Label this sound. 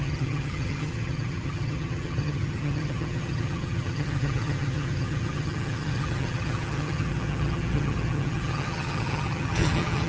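tractor engine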